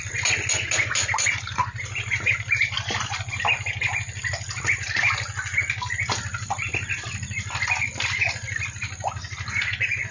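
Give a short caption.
Small birds chirping rapidly and continuously, over a steady high-pitched whine.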